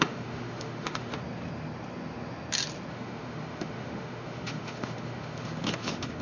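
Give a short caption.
Scattered small clicks and taps of plastic and metal laptop parts being handled and lifted during a teardown, at irregular times, over a steady low hum.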